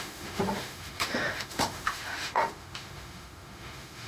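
Three sharp clicks over about a second and a half from handling an aerosol whipped-cream can, its cap and nozzle being worked. No spray is heard: the cream is not coming out yet.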